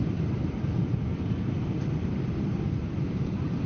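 Steady cabin noise inside a Boeing 747-400 on approach with flaps extended: an even, low rumble of engines and rushing air.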